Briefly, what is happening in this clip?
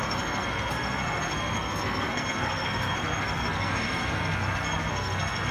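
Steady low mechanical hum of machinery running, over a constant hiss, with a few faint high steady tones. It stays even throughout, with no starts or stops.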